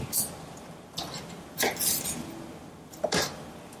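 Kitchen knife slicing a yellow bell pepper on a plastic cutting board: a few separate, quiet cuts, each ending in a tap of the blade on the board.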